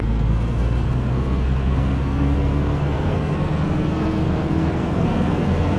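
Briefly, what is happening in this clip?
Steady engine drone and tyre road noise heard from inside a moving car.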